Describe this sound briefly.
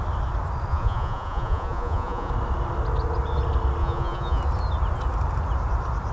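Two Wright R-2600 twin-row radial engines of a B-25 Mitchell bomber running at low power as it taxis, a steady low rumble.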